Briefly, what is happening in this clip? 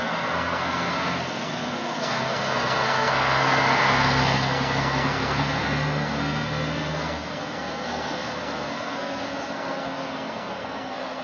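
Scania 112 tractor unit's diesel engine running as the truck drives by, its pitch changing a few times.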